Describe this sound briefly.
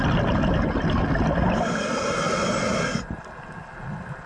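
Underwater breathing through a scuba regulator.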